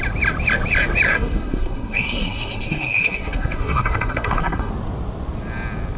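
Bird calls: a rapid series of harsh notes, then a long held call that breaks into a quick pulsed series.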